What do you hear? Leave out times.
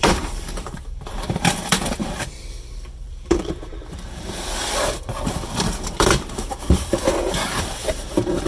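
A taped cardboard shipping box being cut open and unpacked by hand: irregular scraping, tearing and rustling of tape and cardboard flaps.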